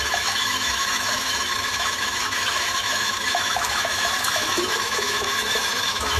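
Water running steadily, then shutting off near the end.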